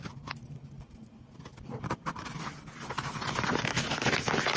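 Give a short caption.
Scattered sharp clicks.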